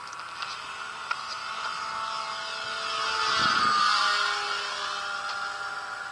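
Propeller motor of a radio-controlled X8 flying wing whining as the plane makes a low pass. It grows louder to a peak about three and a half seconds in, then drops in pitch and fades as the plane flies away.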